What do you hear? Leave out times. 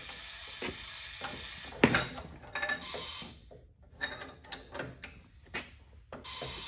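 1922 Fordson tractor's four-cylinder engine being cranked by hand at the front crank to try to start it, the crank and engine giving irregular bursts of clicking and clanking.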